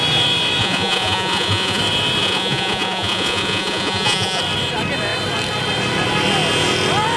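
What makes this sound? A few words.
vehicle horn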